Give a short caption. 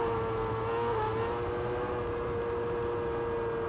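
Inline-four superbike engines heard onboard at racing speed.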